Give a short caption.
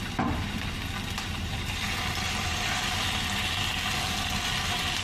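Lamb chops sizzling and crackling as they are laid into hot olive oil in a nonstick frying pan.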